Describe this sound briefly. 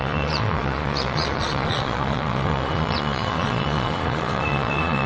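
Steady background traffic noise from surrounding roads.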